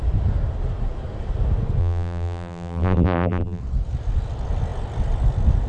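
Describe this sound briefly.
Wind rumbling on the microphone of a camera mounted on a moving road bike, with road noise from the tyres.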